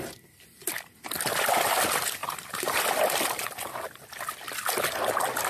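A hand sloshing and splashing vigorously through muddy water in a plastic basin, washing mud off toys. A few softer wet handling sounds come first, then after a short lull continuous sloshing starts about a second in.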